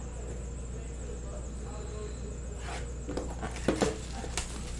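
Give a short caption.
Sharp clicks and light knocks from a metal card tin and the cardboard card box on it being handled.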